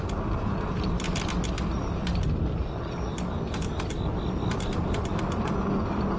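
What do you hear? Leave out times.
A modded fat-tire e-bike rolling along: a steady low rumble of tyres and wind, with irregular clicks and creaks from the bike, some coming in quick clusters. Its direct-drive motor adds no gear noise.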